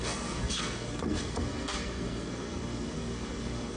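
Steady low hum with a few light clicks and taps, spread through the first two seconds.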